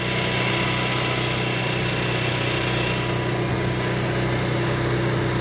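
Onan QG 4000 RV generator running steadily at constant speed, with an even hum and hiss, after its no-start fault was repaired.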